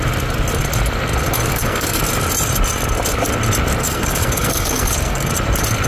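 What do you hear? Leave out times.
Motor scooter ridden slowly along a rough dirt and gravel road: a steady low engine and road rumble with rattling over the bumps, and wind rushing past.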